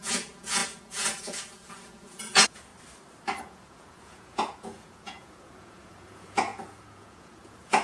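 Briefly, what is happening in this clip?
Kitchen knife chopping a Japanese long green onion on a wooden cutting board.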